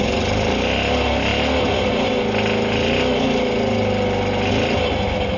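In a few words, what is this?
car engine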